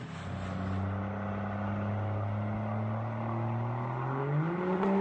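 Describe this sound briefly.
Diesel engines of Ram pickup trucks.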